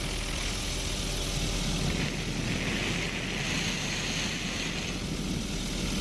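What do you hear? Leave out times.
Helicopter in flight heard from inside its doors-off cabin: steady rotor and engine noise with rushing air.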